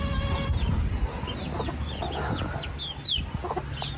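Chicks peeping in many short, high chirps, with a hen's lower clucks among them.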